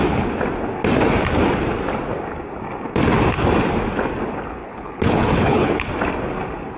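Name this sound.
firework cake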